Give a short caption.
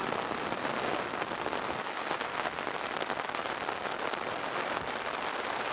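Steady rain falling on wet pavement and drumming on an umbrella held over the microphone: a dense, even patter of drops with no let-up.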